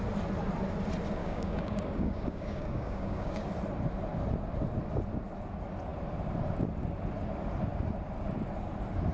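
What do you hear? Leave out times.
Steady drone and rush of a river cruise ship under way, its engines running with a constant low hum.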